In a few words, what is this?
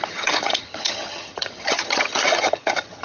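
snack wrapper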